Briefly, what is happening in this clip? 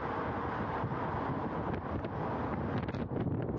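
Wind buffeting a microphone that is moving along a road at traffic speed in open air.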